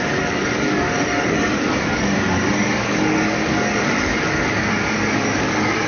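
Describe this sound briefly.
Vacuum cleaner running steadily.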